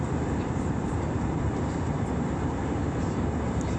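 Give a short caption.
Steady jet-engine and airflow noise heard inside an airliner cabin in flight: an even, unchanging rumble, heaviest in the low end.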